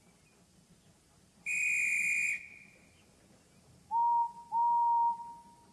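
A guard's whistle gives one shrill blast of about a second, then a steam locomotive whistle answers at a lower pitch with two toots, a short one and a longer one: the right-away signal to start the train.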